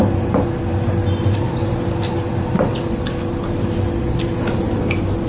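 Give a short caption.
Fingers mixing and squeezing rice and curry on a dinner plate, making faint scattered clicks and soft squishes, over a steady low hum.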